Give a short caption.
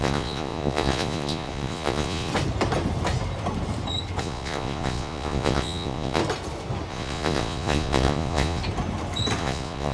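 Passenger coaches rolling past close by, their wheels clattering steadily over the rail joints.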